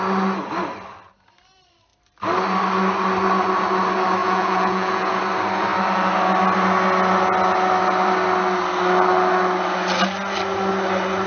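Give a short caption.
Hand blender motor running steadily as it churns cream into butter, its pitch shifting slightly as the load changes.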